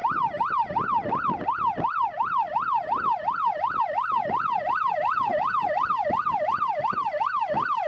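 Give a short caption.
Vehicle siren.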